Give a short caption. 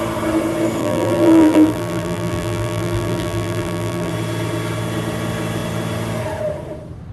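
A small belt-driven drilling spindle on a lathe's toolpost runs with a steady motor hum and whine as it drills a 2.5 mm hole into a brass part.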